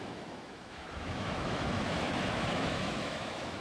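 Sea surf breaking and washing up a sandy beach, swelling to its loudest a couple of seconds in and easing slightly toward the end, with wind rumbling on the microphone.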